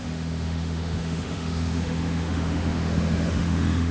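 Motorboat engine running with a steady low drone, growing louder toward the end as the boat comes closer.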